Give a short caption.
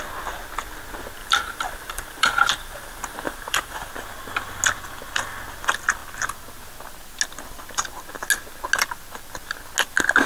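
Chopsticks clicking and tapping against a porcelain rice bowl and a clay pot during a meal.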